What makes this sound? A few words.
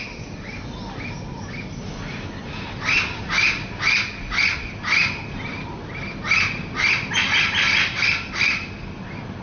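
parrot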